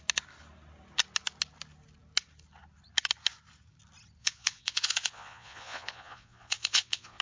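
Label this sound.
toy excavator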